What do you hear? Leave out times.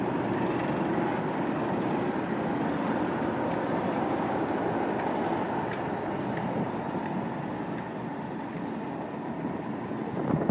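A pair of Class 37 diesel locomotives passes close by at low speed with a train of coaches, their English Electric V12 engines purring.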